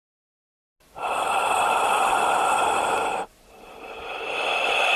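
A man breathing close up as he smokes a cigarette: one long breath starting about a second in, then after a short break a second breath that swells louder as he blows out smoke.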